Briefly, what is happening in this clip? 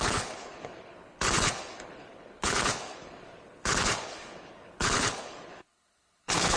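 Light machine guns firing short bursts of a few rounds each, with a ringing echo after every burst.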